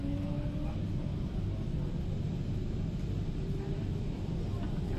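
MTR K-Train heard from inside the carriage as it pulls out of a station: a steady low rumble of wheels and running gear, with a faint, slightly rising traction-motor whine in the first second.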